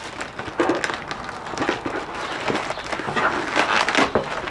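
Black plastic shipping bag rustling and crinkling as a shoebox is worked out of it, with a sharper crackle about four seconds in.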